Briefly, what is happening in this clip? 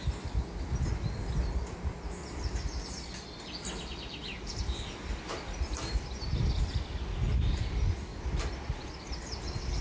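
Songbirds singing short, repeated trilled phrases over a low, uneven rumble of wind gusting on the microphone.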